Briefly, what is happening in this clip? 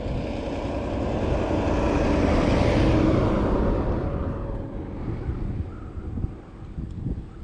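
Wind rumbling on the microphone during an e-bike ride, with a motor vehicle passing.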